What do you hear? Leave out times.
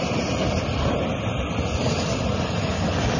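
Oxy-fuel cutting torch hissing steadily as its flame and cutting-oxygen jet burn through mild steel sheet along a circular cut. The hiss shifts in tone abruptly a few times.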